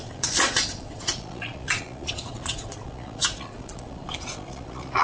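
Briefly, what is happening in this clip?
Crab legs being cracked and eaten close to the microphone: faint, irregular sharp clicks and crackles of shell with chewing.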